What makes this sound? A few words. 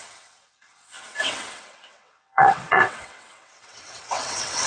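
frying fish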